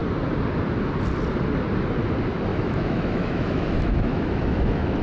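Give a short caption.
Steady rushing of river water below a weir, with wind buffeting the microphone in low gusts.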